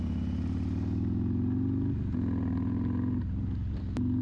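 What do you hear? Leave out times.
Harley-Davidson Milwaukee-Eight V-twin with an S&S 475 cam, running through a Bassani mid-length 2-into-1 exhaust while under way.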